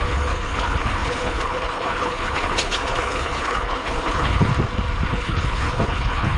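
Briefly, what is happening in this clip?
Wind buffeting the microphone of a handlebar-mounted camera on a bicycle coasting downhill, with tyres rolling on a concrete path, a faint steady hum and a few small knocks from bumps.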